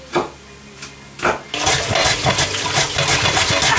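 Two faint clicks, then from about two seconds in a busy clatter of hands washing vegetables in a metal bowl under a running kitchen tap.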